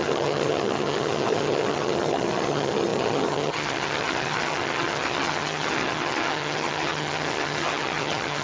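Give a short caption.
Loud, steady rush of stream water.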